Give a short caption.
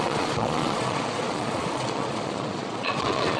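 Aerial firework shells bursting.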